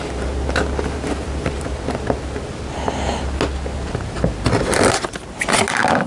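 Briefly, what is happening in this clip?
Wrapping being torn and crinkled off a cardboard trading-card hobby box, and the box being handled and opened: a busy run of crackles, tears and small taps.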